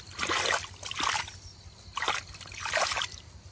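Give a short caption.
Water sloshing and splashing in irregular bursts, as if being stirred or disturbed by hand, over a faint steady low hum.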